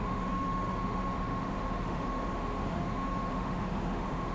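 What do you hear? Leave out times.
Steady drone of industrial machinery running, with a constant high-pitched whine over it and no change throughout.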